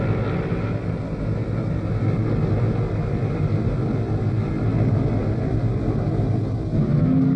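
Propeller aircraft engines droning steadily in flight, with the worn, noisy sound of an old newsreel soundtrack. A steadier, higher note joins near the end.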